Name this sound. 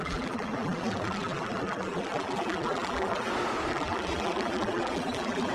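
freight train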